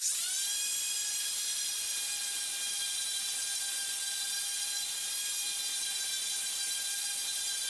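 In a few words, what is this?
orbital sander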